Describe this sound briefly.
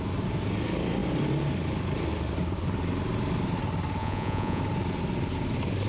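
Motorcycle engine running as the bike is ridden, its note rising and falling a few times with changes of speed.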